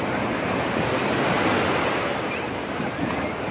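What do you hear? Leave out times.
Ocean waves breaking and washing up onto a shallow sandy shore.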